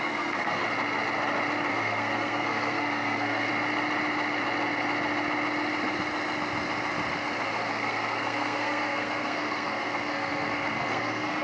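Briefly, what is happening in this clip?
Scania timber truck's engine running steadily, driving its loader crane, with a steady hum throughout. A few knocks of logs being handled.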